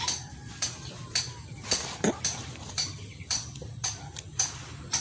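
Close-up rubbing and clicking of a phone being handled against clothing, with a short animal call at the start and another about four and a half seconds in.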